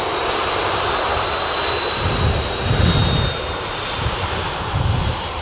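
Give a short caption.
Boeing 737-800's CFM56 jet engines running loud as the airliner rolls out along the runway after landing, with a high whine that slowly falls in pitch as the engines spool down.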